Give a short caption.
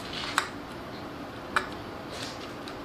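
Light metallic clinks and clicks of a steel timing chain and cam gear being handled and fitted by hand onto the front of a Gen 4 LS V8. A few separate clicks are scattered through.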